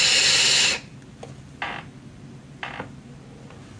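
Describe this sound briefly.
Vape tank's coil firing during a draw.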